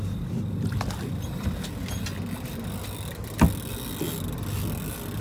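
Boat engine idling steadily, with a single sharp thump about three seconds in.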